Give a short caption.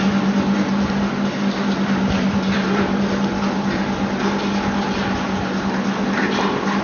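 Rain dripping and water running on wet stone paving, with scattered light footsteps and a steady low hum underneath.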